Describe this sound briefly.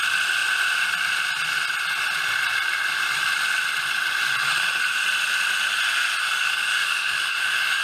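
Hydraulic Dragon Saw running steadily underwater while cutting a concrete pipe, a loud even noise with a strong high whine.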